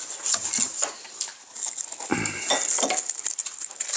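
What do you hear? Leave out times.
Eating at the table: metal spoons and chopsticks clicking and scraping against a metal bowl and dishes, with chewing, in many short irregular clicks.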